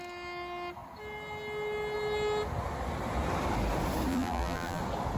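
Transport for Wales Class 197 diesel multiple unit sounding its two-tone horn, a lower note then a higher one, then coming past the platform with a rumble that builds to a peak and eases off.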